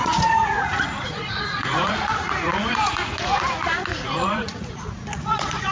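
Indistinct background voices of children and adults, with a few sharp knocks just after the start and a quick run of light clicks in the middle.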